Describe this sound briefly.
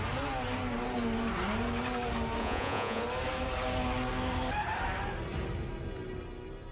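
Rally car being drifted hard on tarmac, its engine revving up and down as the tyres skid.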